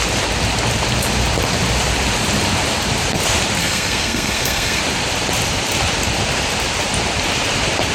Soundscapes > Nature
rain hits leaves
The rain patters against the dense leaves.
leaves, rain, soundscape